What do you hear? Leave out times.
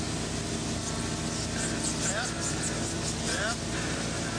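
Motorboat engine running steadily under way while towing, with men talking and laughing close by over it.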